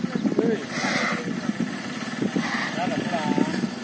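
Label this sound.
motor vehicle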